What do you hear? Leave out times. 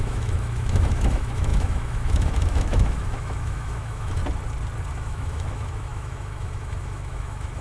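Honda Super Cub C125's small single-cylinder four-stroke engine and exhaust running as the bike is ridden along a road, picked up by a recorder mounted on the motorcycle, with a deep low rumble and occasional short knocks.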